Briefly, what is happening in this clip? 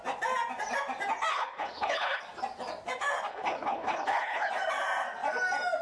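Bamboo bantam roosters crowing and chickens clucking, many calls overlapping throughout.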